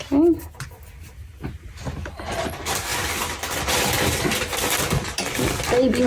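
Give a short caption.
Soft plastic packet of wet wipes crinkling and crackling as it is handled and a wipe is pulled out.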